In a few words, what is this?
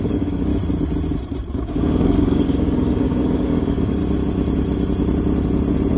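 outboard motor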